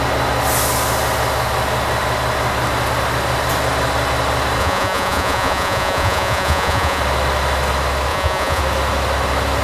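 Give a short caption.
A train standing at a station platform, idling with a steady low engine drone.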